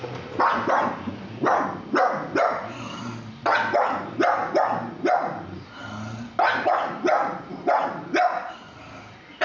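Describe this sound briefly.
Pug barking repeatedly, short sharp barks in quick runs of two to five with brief pauses between: wary alarm barking at an unfamiliar plastic toy horse.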